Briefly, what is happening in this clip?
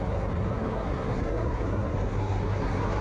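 Steady city street traffic noise, a low rumble of passing vehicles.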